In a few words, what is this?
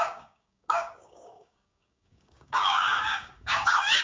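cat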